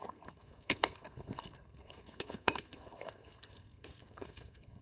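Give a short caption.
A pot of broth bubbling at the boil, with scattered knocks and clinks of the pot and utensils.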